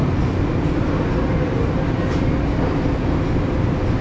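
Steady low rumble and hiss of supermarket background noise, with a faint steady hum.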